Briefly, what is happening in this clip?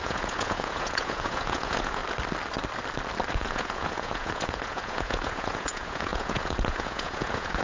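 Heavy rain falling on a tent and tarp: a steady hiss with scattered louder drops tapping close by.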